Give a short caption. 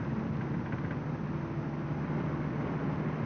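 Steady engine and road noise of a car driving, heard from inside the cab, with a continuous low hum.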